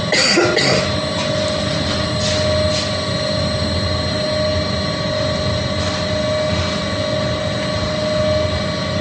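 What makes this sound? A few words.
potter's wheel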